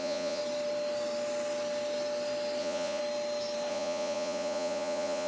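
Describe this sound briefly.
Atomstack dust collection vacuum running steadily: a loud rush of air with a steady whine as it draws sawdust up its hose into the clear cyclone separator bucket.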